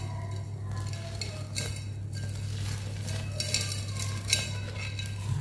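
Dusty sand-cement lumps crumbled by hand, grit and powder pouring through the fingers into a bowl: a gritty crunching and sifting hiss that comes in bursts, with a few sharper crunches around the middle. A steady low hum runs underneath.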